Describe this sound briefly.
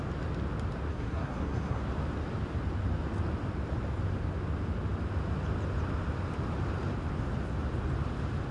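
Large cruise ship, the MSC Grandiosa, moving slowly into harbour: a steady deep rumble of its engines and propulsion, with a constant drone low in pitch under a broad wash of noise. A few faint high chirps sound briefly over it.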